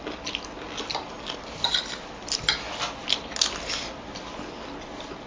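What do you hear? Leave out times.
Eating at close range: chewing and mouth sounds, with irregular short clicks of a metal spoon against plates of biryani.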